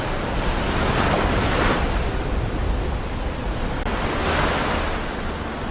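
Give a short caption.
Ocean surf.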